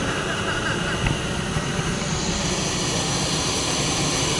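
Hot-air balloon's propane burner firing in one long, steady blast of rushing flame noise, heating the air in the envelope.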